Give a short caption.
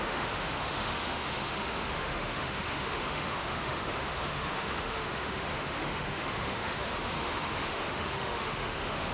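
Steady rushing of fast, turbulent stream water, with water spilling over a small weir just upstream.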